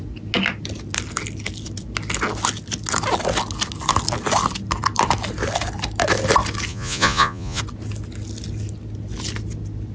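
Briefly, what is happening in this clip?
Soft modelling clay being pulled apart and squeezed by fingers, with scattered clicks and crackles from handling its plastic tub.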